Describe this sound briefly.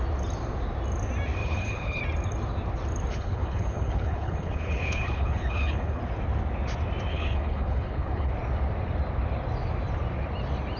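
Birds calling outdoors.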